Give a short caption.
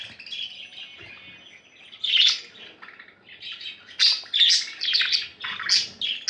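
Budgerigars chirping and chattering: a dense run of short, high chirps and warbles with brief lulls.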